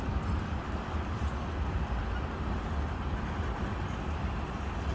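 Freight train of tank cars rolling past at steady speed, a continuous low rumble with no horn or distinct clanks.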